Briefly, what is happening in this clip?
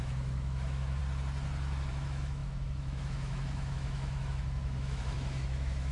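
Truck engine running while driving, heard from inside the cab as a loud, steady low drone with the truck laden with a ton of steel.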